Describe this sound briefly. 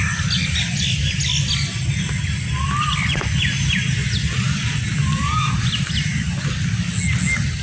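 Several birds calling and chirping.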